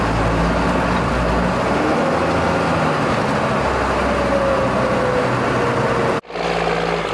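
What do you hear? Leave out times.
Turbo diesel engine of a miniature Peterbilt-style pickup running steadily as the truck cruises, heard from on board with road noise.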